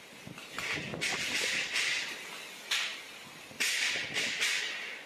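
Rough, wind-driven sea waves splashing against a concrete seawall, in several rushing bursts from about a second in until past the middle, over the rumble of strong wind.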